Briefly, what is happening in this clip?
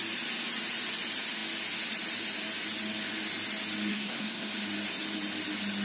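Homogenizer for gas-cylinder bundles running: a steady hiss starts suddenly and slowly fades.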